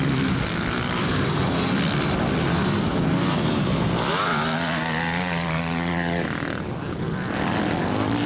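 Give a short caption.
Motocross dirt bike engines racing around a track, their pitch rising and falling again and again as the riders open and close the throttle and shift through the gears.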